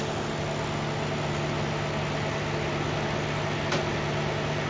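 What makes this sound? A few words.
telescope mount motor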